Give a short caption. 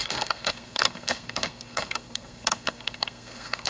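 Hands handling hard plastic.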